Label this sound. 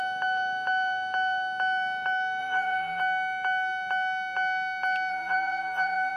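crossing bell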